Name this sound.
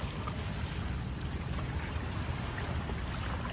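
waves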